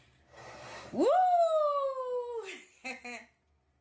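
A long, high vocal note that rises sharply and then slides slowly down for about a second and a half, after rustling close to the microphone. A short voiced sound follows.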